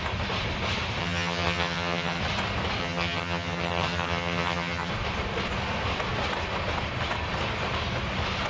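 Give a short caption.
Freight train rolling steadily, its wheels clicking over the rail joints.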